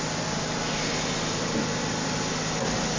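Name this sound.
machine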